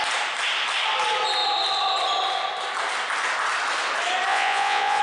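A basketball being dribbled on a hardwood gym floor, knocking again and again and echoing in the hall, with drawn-out squeaking tones and voices.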